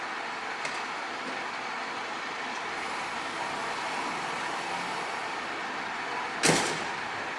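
Steady city-street traffic noise, with a single sharp loud thump about six seconds in that dies away quickly.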